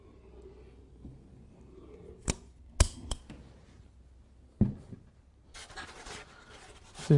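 A few sharp clicks from a caulking gun about two seconds in, then a single knock as it is put down. Near the end a rubbing starts, then a fast run of squeaks as a slab of foam insulation board is pushed onto the baseboard.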